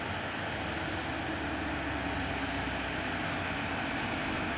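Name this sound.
flail mower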